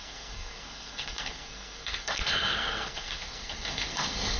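Typing on a computer keyboard: irregular, faint keystrokes with a louder key click about halfway through.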